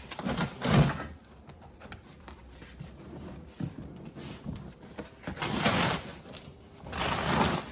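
A large cardboard shipping box being cut open and its flaps pulled apart. Rough scraping and tearing of cardboard comes in three loud rushes, the loudest about a second in and the other two near the end.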